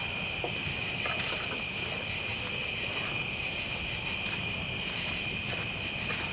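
Steady high chorus of night insects, with a campfire crackling softly underneath and one sharp pop near the end.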